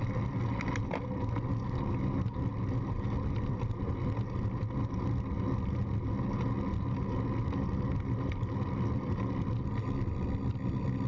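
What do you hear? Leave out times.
Steady low rumble and hum of a bicycle ride as heard by a handlebar-mounted GoPro, with tyre and frame vibration carried through the mount. A few sharp clicks stand out, the way bumps over paving joints sound.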